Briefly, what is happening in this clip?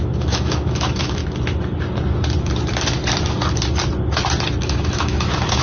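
Thin plastic drill bags crinkling and crackling as they are handled and cut apart, with small clicks of scissors snipping between them; the scissors are dull and barely cutting.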